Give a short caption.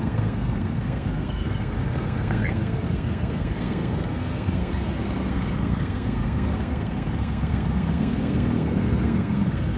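Steady low rumble of a jeepney's engine running close by, mixed with street traffic, with voices in the background.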